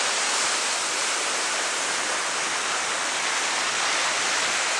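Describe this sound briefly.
Sea waves breaking and washing over breakwater rocks, a steady rushing of surf.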